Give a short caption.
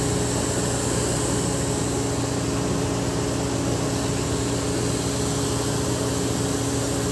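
Fire truck's diesel engine running steadily with a constant low hum.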